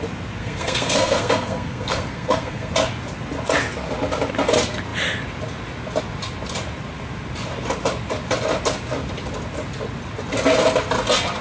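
Toy truck clattering and knocking in irregular clusters as a German shepherd bites, shoves and tosses it about. The busiest bursts come about a second in, around four to five seconds in, and near the end.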